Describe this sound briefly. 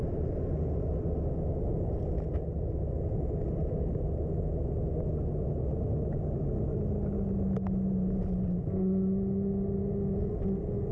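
Engine of the camera-carrying vehicle running on the move, with heavy wind and road noise on the microphone.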